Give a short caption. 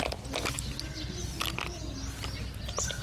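Pond-side outdoor ambience: birds chirping over a steady low background noise, with sharp clicks and knocks scattered through.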